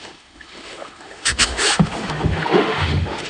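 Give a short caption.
Kayak paddling on calm water: paddle blades dipping and splashing.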